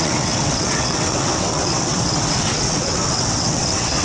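Steady high-pitched chorus of insects, typical of crickets, a continuous drone with no breaks.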